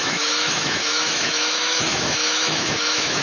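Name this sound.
angle grinder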